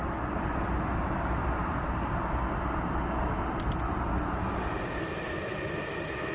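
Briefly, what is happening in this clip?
F-35A Lightning II's single F135 turbofan running at full takeoff power: a loud, steady jet noise with a high whine.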